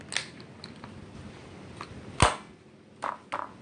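Sharp plastic-and-metal clicks from handling the rear of a Double Eagle UMP45 airsoft electric gun where its folding stock hinges. A light click comes first, then a loud snap about two and a half seconds in, then two lighter clicks near the end.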